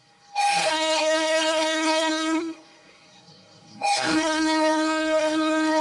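Horn of an Indian Railways EMU local train: two long blasts, the first about two seconds long, the second starting about four seconds in and still sounding at the end. Each blast opens with a short higher note before settling on its main pitch.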